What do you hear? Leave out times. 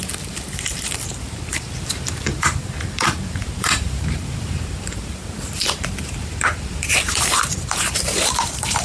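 Slime being squeezed inside and pulled out of a small plastic bottle by hand: a run of wet, sticky clicks and pops.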